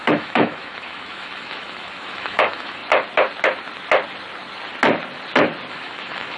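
A sparse series of sharp wooden knocks, about eleven, coming singly and in small clusters at uneven gaps, over the steady hiss of an old film soundtrack; the last knock falls about five seconds in.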